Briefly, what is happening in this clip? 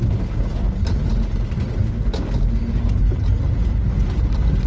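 Camper van driving slowly down a rough dirt track: a steady low rumble of engine and tyres on gravel, with scattered light clicks and rattles.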